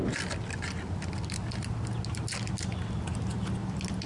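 Film packaging being opened by hand: the small cardboard box and crinkling foil wrapper of a roll of Ilford FP4 film, with scattered light crackles and clicks and a sharper click about a third of a second in.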